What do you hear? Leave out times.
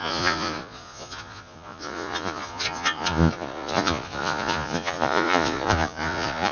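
Aluminium extension ladder knocking and rattling as a man climbs down it.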